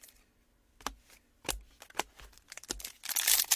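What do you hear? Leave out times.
Chrome trading cards handled and flipped, with scattered light clicks.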